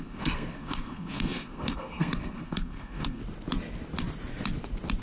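A tent peg being hammered into lake ice: sharp, evenly spaced strikes, about two a second.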